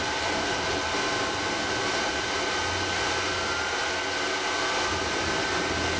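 Homemade turbojet built from a T18A40 turbocharger and a Rolls-Royce Dart turboprop combustor, burning diesel with flame at the exhaust while an electric leaf blower forces air into its compressor inlet. It cuts in suddenly as a loud, steady rush with a high steady whine over it.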